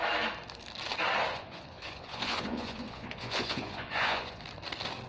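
Thin clear plastic wrapper of an N95 mask crinkling as it is handled and opened, in several short irregular rustles.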